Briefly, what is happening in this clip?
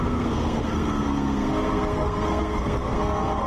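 Sport motorcycle engine heard from a camera mounted on the bike at track speed, over steady wind rush.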